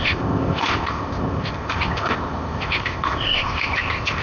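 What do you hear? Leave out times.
Pickleball paddles striking the plastic ball during a doubles rally.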